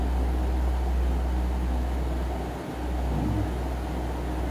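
Steady low hum with a noisy rush above it: constant background room noise, with a brief dip about two and a half seconds in.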